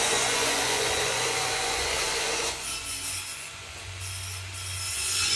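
Handheld angle grinder with its disc on a steel bar: a loud harsh grinding hiss with a high motor whine for about three seconds, then lighter and quieter contact that builds again near the end.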